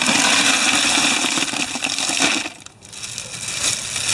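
Ice cubes poured into a plastic tub, a dense clattering rattle that stops briefly a little over halfway through, then goes on more softly.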